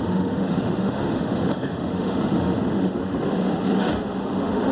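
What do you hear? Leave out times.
LA Metro Red Line subway car, heard from inside the cabin, slowing to a stop at a platform.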